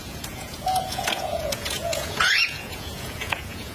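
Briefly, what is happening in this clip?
Newborn kittens mewing: a few short, thin squeaky calls.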